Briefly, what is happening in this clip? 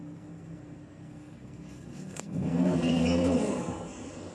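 Twin-turbo Infiniti G35's V6 engine revving in repeated bursts, its pitch climbing and falling with each blip.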